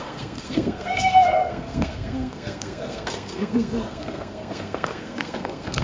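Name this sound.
shouting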